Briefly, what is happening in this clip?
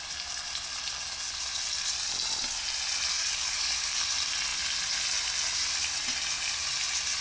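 Chopped tomatoes dropped into hot oil over frying onions.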